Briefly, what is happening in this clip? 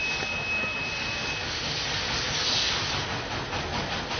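Steam locomotive 534.0432 sounding its steam whistle as it pulls away with its train, its exhaust chuffing and steam hissing.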